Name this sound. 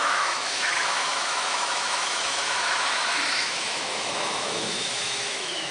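hand dryer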